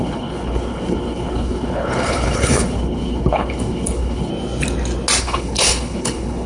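Someone eating ramen: faint chewing with a few sharp clicks, the two loudest about five seconds in, half a second apart.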